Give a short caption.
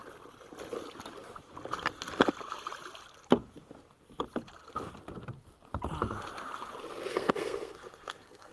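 Largemouth bass thrashing and splashing at the water's surface beside a fishing kayak, with scattered sharp knocks and clicks of handling against the boat.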